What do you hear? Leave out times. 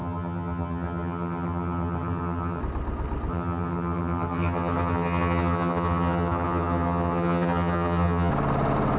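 T-25 Vladimirets tractor's two-cylinder air-cooled D-21 diesel idling.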